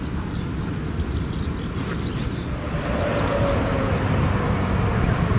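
Outdoor ambience: a steady rumble of distant road traffic, with a few faint bird chirps near the middle.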